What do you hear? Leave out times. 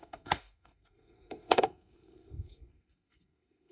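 Handling noises on a workbench: a scattered run of light clicks and knocks as a small miniatures base is picked up and moved about on a cutting mat.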